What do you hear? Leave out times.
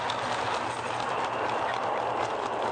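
G-scale garden railway train rolling along the track, its cars rattling with a steady stream of fine clicks from the wheels on the rails, over a low steady hum.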